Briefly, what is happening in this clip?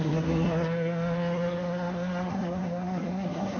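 Porsche 997 GT3 rally car's flat-six engine running at low, steady revs as the car rolls slowly past and away.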